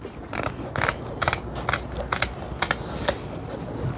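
Scissors snipping: a quick, irregular series of about a dozen sharp clicks.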